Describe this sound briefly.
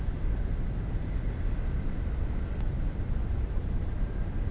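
Honda CB150R's 150 cc single-cylinder engine running on the move through traffic, heard as a steady low rumble mixed with wind buffeting on an action camera's microphone.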